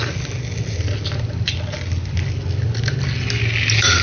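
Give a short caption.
White foam hissing and sputtering as it is squeezed out through the neck of a balloon.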